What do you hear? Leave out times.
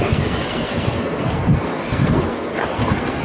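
Radio-controlled monster trucks racing across a dirt course: their motors and gears whine, rising and falling, with repeated knocks and thumps as they bounce along.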